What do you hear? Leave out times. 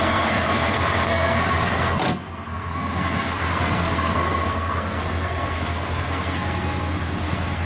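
A 1999 Dodge Ram's 318 (5.2-litre) V8 idling steadily on its stock exhaust.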